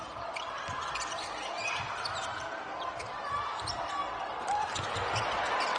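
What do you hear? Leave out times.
Live basketball game sound in an arena: the ball bouncing on the hardwood court amid voices and crowd noise.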